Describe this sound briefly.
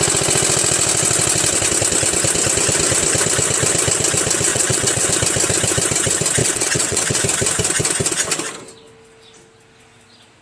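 Murray Select 13.5 HP riding mower's engine cranked briefly.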